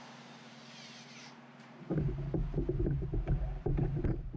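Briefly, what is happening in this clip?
Power drill driving screws into a wooden hive box.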